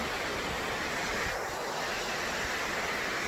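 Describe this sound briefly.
Steady rush of a waterfall cascading down a rock face, with uneven wind rumble on the microphone.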